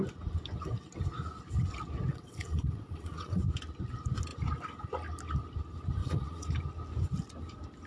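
Water sloshing and lapping against a small outrigger boat's hull in uneven low bumps, with a few light knocks as the speared fish and gear are handled on deck.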